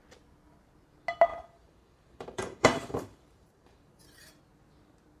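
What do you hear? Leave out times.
Kitchen utensils knocking against cookware and the worktop.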